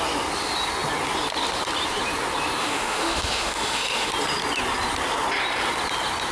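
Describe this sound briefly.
Outdoor ambience at a football pitch: a steady background hum with faint distant voices and some birdsong, broken by a few sharp clicks.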